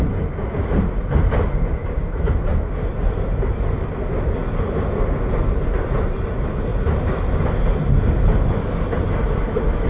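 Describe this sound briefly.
New York City subway car running along the track, heard from inside the car.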